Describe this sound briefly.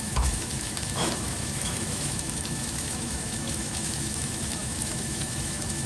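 Meat and vegetables sizzling on a hot flat-top griddle, a steady hiss.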